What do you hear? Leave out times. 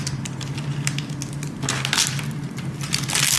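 Dry soap curls crushed and crumbled by hand.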